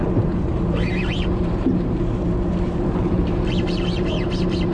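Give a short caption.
A fishing party boat's engine running steadily, a constant low drone.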